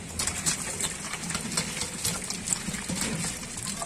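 Green bamboo tube being scrubbed wet by hand to clean it: quick, irregular scraping and rubbing strokes.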